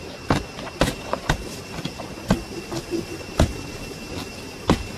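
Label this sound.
hoe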